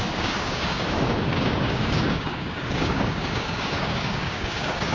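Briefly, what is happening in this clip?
Wind buffeting the microphone of a helmet-mounted camera as the rider moves at speed on a Xiaomi Mijia Pro electric scooter.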